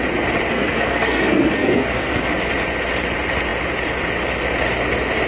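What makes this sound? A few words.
background noise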